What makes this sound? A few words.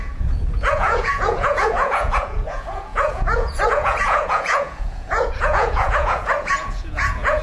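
dog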